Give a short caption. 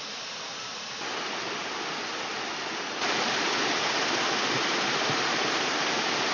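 Heavy rain pouring down in a steady hiss.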